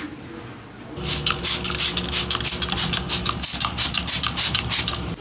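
Rhythmic scrubbing on a bathroom sink counter, about four to five strokes a second, over a steady low hum; it starts about a second in and stops shortly before the end.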